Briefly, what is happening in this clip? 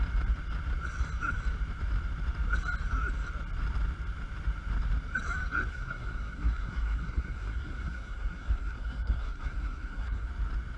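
Motorcycle riding at speed: heavy wind buffeting on the microphone over the steady drone of the bike.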